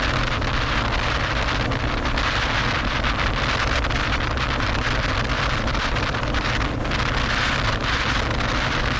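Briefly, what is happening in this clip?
Steady tyre and wind noise of a car driving at freeway speed, unchanging throughout.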